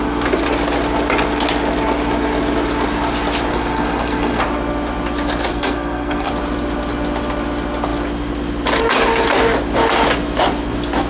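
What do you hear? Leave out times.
Canon i560 inkjet printer working through a print job: faint clicks.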